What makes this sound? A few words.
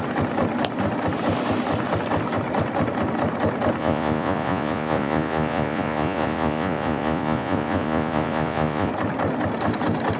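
boat engine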